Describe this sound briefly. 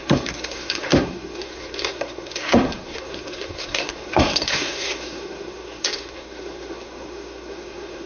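Spatula knocking and scraping against a ceramic crockpot insert while thick hot-process soap batter is stirred, with a wooden soap mold handled on the counter.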